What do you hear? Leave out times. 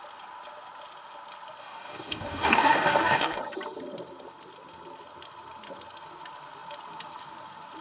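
Scuba diver's regulator exhaling, heard underwater.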